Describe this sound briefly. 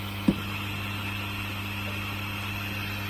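Steady electric hum and high whine of a running film cutting machine, with a few faint clicks.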